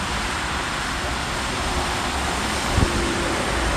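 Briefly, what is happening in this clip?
Four-engine Airbus A340 airliner on final approach: a steady jet rumble and rush that swells slightly as it passes closest.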